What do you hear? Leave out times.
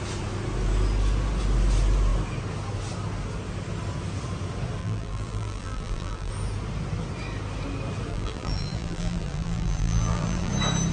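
Steady road-traffic rumble from a busy city street.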